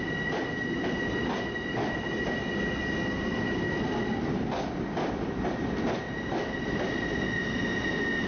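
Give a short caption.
Long Island Rail Road electric multiple-unit train rolling past on track 2 with a loud, steady rumble of wheels on rail.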